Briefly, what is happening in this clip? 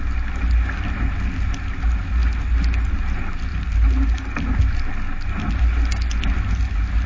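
Strong wind buffeting the camera microphone together with the rush and hiss of water past the hull of a 29er skiff sailing fast in heavy air.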